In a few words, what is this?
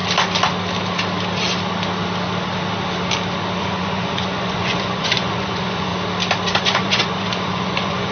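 kitchen utensils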